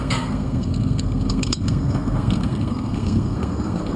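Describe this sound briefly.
Climbing hardware clinking against a steel lattice tower as the climber moves his carabiner and grips the members.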